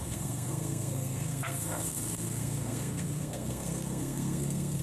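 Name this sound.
vehicle engine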